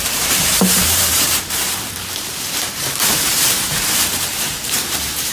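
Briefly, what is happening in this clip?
Thin plastic packaging bag around IKEA chair parts rustling and crinkling in irregular bursts as it is handled and pulled open.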